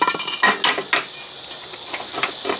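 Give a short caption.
Steel hammer striking a driveshaft yoke held in a vise, knocking the old U-joint's bearing caps out.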